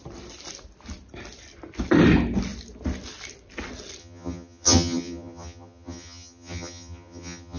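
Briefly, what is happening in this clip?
Close-miked mouth sounds of a person eating rice and egg curry by hand.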